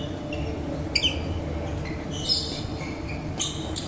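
Athletic shoes squeaking on the court floor as badminton players move, short high chirps several times, with two sharp hits about a second in.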